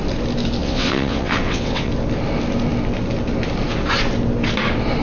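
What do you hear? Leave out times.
Steady background hum and rumble, with a few short rustles and taps as hands turn raw oxtail pieces on a foam meat tray and shake seasoning over them.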